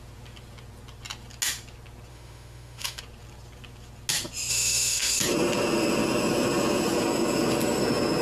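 Sondiko culinary butane blow torch being lit: a few sharp igniter clicks, a hiss of gas starting a little before halfway, then a louder click as the flame catches. The flame then burns with a steady rushing noise.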